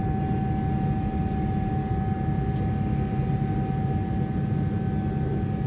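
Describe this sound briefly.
Jet airliner cabin noise from a Boeing 777-300ER in flight: the steady rush and rumble of the GE90 engines and airflow, with a steady whine over it.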